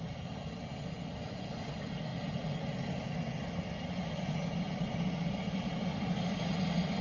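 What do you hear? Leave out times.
Airbus H145 helicopter starting up.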